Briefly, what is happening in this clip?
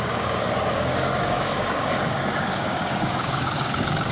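Steady tractor-engine running sound, an even, unbroken engine note that goes with a toy New Holland remote-control tractor driving through mud.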